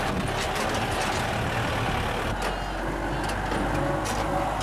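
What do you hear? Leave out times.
A vehicle driving on a rough dirt road: steady engine and road noise with frequent rattles and knocks.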